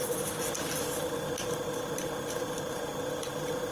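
A few faint, scattered clicks of a hard plastic Kabuticks Zector toy being handled and worked off its wrist brace, over a faint steady hum.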